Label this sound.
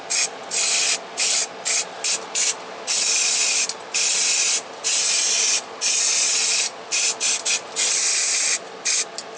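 spray paint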